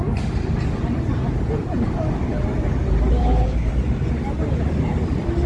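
City street traffic: vehicle engines and tyres making a steady low rumble, swelling for about a second around the middle as a heavy vehicle goes by, with faint voices of people nearby.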